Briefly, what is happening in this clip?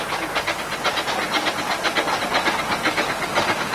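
Narrow-gauge steam tank locomotive running toward the listener with its coaches, giving a quick, even beat that grows louder as it nears.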